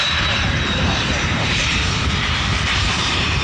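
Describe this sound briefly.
HondaJet HA-420's two GE Honda HF120 turbofans running at taxi power: a steady whine of several high held tones that drift slightly in pitch, growing louder as the jet comes closer. Underneath is a low rumble of wind on the microphone.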